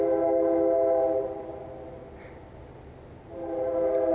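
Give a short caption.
Train horn sounding two long blasts, each a chord of several steady tones.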